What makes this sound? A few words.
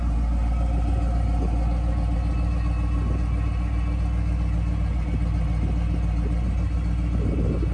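car engine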